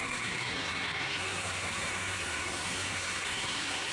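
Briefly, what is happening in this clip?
Engine of a small fire tender running steadily to pump water, with the hiss of a hose jet spraying onto smouldering wood and ash. Voices are heard now and then over it.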